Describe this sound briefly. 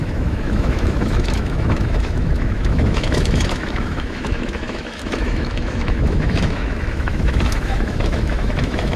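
Rushing wind on the microphone and a mountain bike's tyres rolling over dirt singletrack on a fast downhill run, with occasional clicks and clatters from the bike over bumps.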